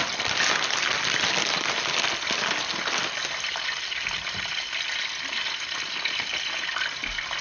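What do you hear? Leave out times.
Crab cakes frying in olive oil in a skillet.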